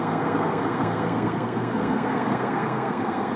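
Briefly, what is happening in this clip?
Steady road and engine noise of a car driving.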